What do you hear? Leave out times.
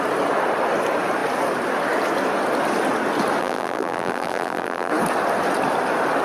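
Steady rush of open water lapping and rippling.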